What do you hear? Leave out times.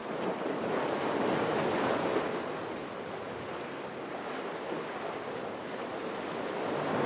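Ocean surf breaking in repeated surges, with wind rushing on the microphone.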